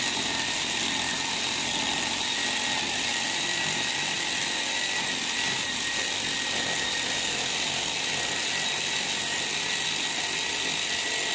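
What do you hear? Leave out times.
Electric drill driving a homemade reciprocating-saw attachment, its blade sawing through a wooden board.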